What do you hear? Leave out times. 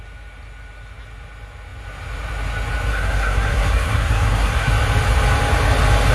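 Two Transnet Class 22E dual-voltage electric locomotives approaching at the head of a freight train.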